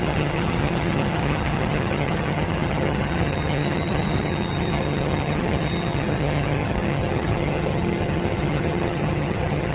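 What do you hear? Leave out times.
Railway diesel engines idling steadily, among them the Plasser & Theurer track-maintenance vehicle's engine.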